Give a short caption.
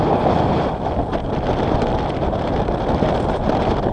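Steady wind rumble on the microphone, with muffled voices talking now and then.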